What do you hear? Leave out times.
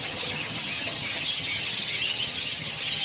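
Steady background hiss.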